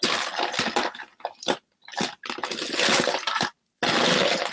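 Loose jewelry clattering and rustling in irregular bursts as a hand rummages through a pile of it, searching for the matching earring. The loudest stretch comes about four seconds in.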